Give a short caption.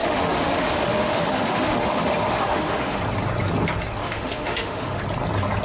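Stew simmering and bubbling in an aluminium wok, a steady crackling bubble with a constant hum underneath.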